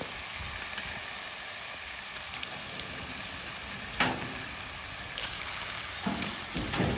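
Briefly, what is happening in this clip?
Raw squid pieces sizzling and frying with onions and spices in a clay cooking pot, as a steady hiss. A few short knocks come through.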